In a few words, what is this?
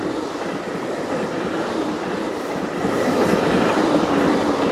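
train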